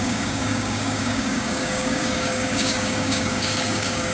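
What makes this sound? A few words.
vacuum cleaner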